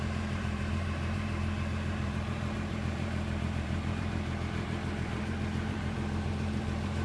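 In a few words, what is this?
truck engine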